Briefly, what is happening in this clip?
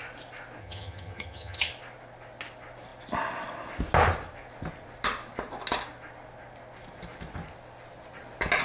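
Paint tins, lids and plastic mixing cups being handled and set down on a countertop: scattered knocks and clinks.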